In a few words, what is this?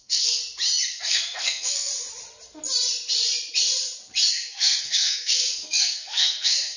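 monkey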